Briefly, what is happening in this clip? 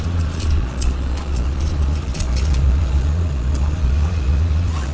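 Sun conure claws clicking and tapping on a wire cage grid.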